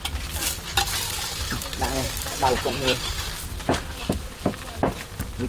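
Banh chao (Khmer crepe) batter sizzling in open pans over charcoal stoves, a steady hiss, with several sharp clinks in the second half.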